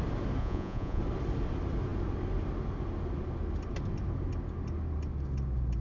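Cabin noise of a 2018 Honda Accord 2.0T slowing down: road and engine noise fading as the car coasts down through the gears. About three and a half seconds in, a regular ticking starts, two to three ticks a second.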